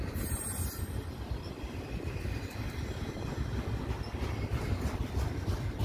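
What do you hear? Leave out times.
Double-stack intermodal freight cars rolling past.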